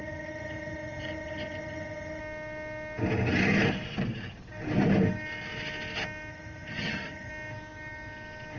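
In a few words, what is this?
electrical hum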